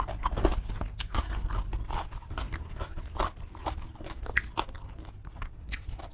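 Close-miked chewing of an Indonesian rice meal: a steady run of small wet mouth clicks and crunches.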